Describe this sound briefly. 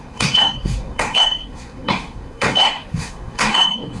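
Xiangqi (Chinese chess) pieces clacking on the board and against one another as moves and a capture are made: about a dozen sharp clicks in quick clusters, some with a short ring.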